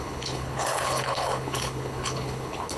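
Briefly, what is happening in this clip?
A person eating thick rice-flour noodles and fish cake at close range: chewing.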